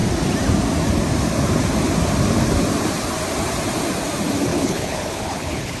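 Rough sea surf breaking and washing in, a steady rush with a low rumble, easing slightly about halfway through.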